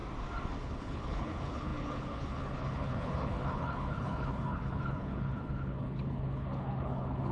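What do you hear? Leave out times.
Wind rushing over the microphone and tyre noise from a Magnum Metro X e-bike riding on a paved trail.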